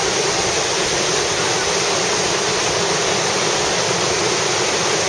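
Loud, steady rush of a whitewater rapid on a big river.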